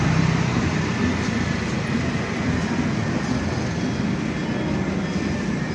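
Steady low rumble of motor vehicle noise, with no distinct knocks or events.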